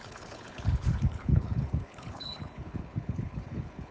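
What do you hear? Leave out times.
Water poured from a jug into the top water tank of a BREEZEWELL evaporative air cooler, splashing over the ice pack inside.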